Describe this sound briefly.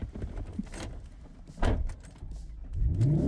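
Maserati GranTurismo S's V8 engine idling, heard from inside the cabin.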